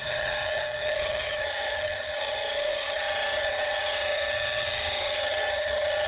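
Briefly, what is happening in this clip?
Abrasive cut-off wheel on a Baldor 1700 RPM buffer motor grinding the profile of a steel knife blank. A steady whine and grinding hiss runs through.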